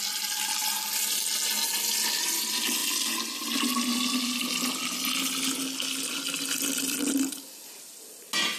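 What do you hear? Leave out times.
Water poured in a steady stream from a pot into a large glass jar, its pitch rising slowly as the jar fills.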